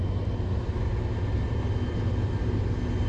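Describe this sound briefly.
Diesel locomotive hauling a freight train across a steel railroad bridge: a loud, steady low engine rumble.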